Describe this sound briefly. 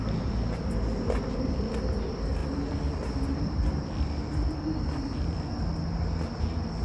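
Crickets trilling steadily at night, one high even tone, over a low steady rumble.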